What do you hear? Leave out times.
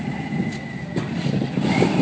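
Drag-racing cars idling roughly at the starting line with irregular throttle blips.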